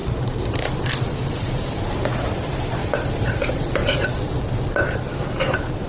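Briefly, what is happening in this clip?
Metal ice cream scoop (dasher) scooping pancake batter from a bowl and releasing it onto a griddle.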